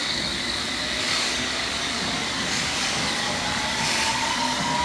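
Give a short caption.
London Underground S7 Stock trains.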